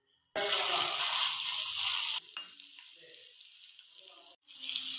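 Spice-coated prawns sizzling loudly as they fry in hot oil in a wok, stirred with a spatula. The sizzle cuts in abruptly about half a second in, drops to a quieter level about halfway through, and comes back loud near the end.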